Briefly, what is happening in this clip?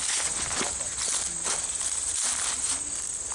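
Insects in summer grass making a steady, unbroken high-pitched drone.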